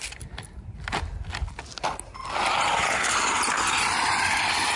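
Light scattered clicks and crackles, then about two and a half seconds in a steady hiss starts: an RC car driving off over dry leaves.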